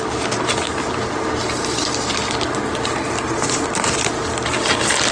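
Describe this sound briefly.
Clear plastic bag crinkling and crackling in gloved hands: uneven spurts of crackle with a few sharper clicks.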